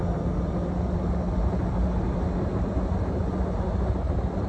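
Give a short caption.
Honda CB1000R inline-four engine running under heavy wind buffeting on the microphone at highway speed.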